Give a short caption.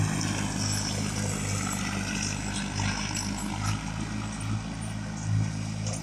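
John Deere 316 lawn tractor running steadily while it mows, a continuous engine drone.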